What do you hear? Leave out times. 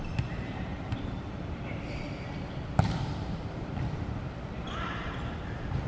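Volleyball being played in a large gym.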